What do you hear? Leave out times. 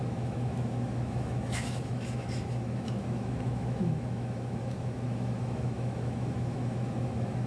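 Steady, unchanging machine hum, like an electric fan or appliance motor running, with a few faint light clicks of plastic cutlery against a plate.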